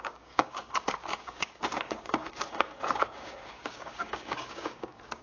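Stiff clear plastic clamshell packaging crackling and snapping as it is bent and pried open by hand. The snaps come quick and irregular, thin out past the middle, and end in one sharp snap near the end.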